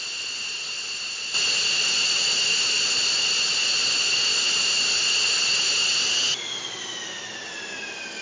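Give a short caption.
The F-15E Strike Eagle's twin jet engines idle with a loud, steady high-pitched whine.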